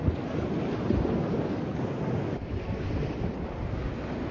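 Sea surf washing against a rocky shore, mixed with wind buffeting the microphone, with a couple of brief knocks in the first second or so.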